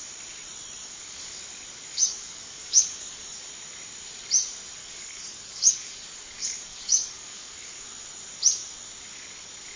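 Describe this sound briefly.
A steady high-pitched insect drone.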